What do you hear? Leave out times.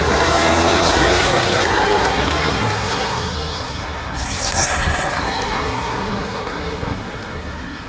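Truck engine sounds running and revving.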